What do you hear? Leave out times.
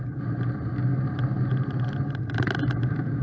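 Mountain bike riding along a leaf-covered woodland trail: steady rumble of tyres and frame.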